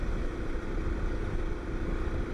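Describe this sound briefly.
BMW F750GS motorcycle riding at steady highway speed: its parallel-twin engine holds one even tone under a heavy low rush of wind noise.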